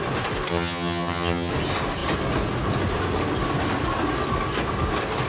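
Sawmill log-processing machinery running: a steady clattering din from the chain log conveyor and saw line, with irregular clacks and faint high squeals.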